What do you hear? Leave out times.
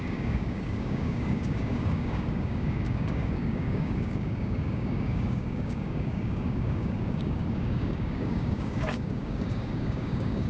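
Tokaido Shinkansen bullet train running at speed, heard from inside the passenger cabin: a steady low rumble of wheels on rail and rushing air.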